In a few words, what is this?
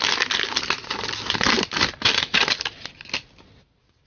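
card pack wrapper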